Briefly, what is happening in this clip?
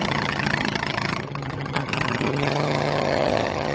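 Small engine of a modified riding lawn mower, revving up and down over and over as it is driven through mud.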